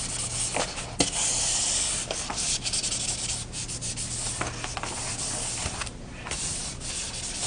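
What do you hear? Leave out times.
Sock-covered hobby covering iron rubbing back and forth over a vinyl decal on a foam RC airplane wing, heating the adhesive so the decal sticks again, with a steady low hum underneath.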